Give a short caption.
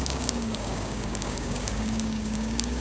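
Steady crackling, hissing noise full of fine clicks.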